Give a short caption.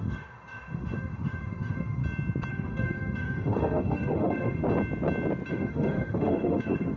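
BNSF mixed freight train approaching and passing.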